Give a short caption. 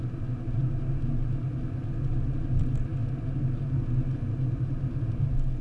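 Steady low rumble of tyre and engine noise inside a car cruising at motorway speed.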